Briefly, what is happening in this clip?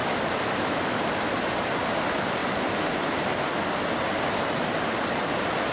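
Yoro Falls, a tall waterfall and the rocky cascade below it, heard up close: a loud, steady, even rush of falling and tumbling water.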